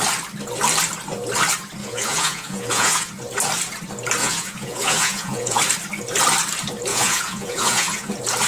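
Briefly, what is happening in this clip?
Consul CWL16AB 16 kg top-load washing machine agitating its rinse water.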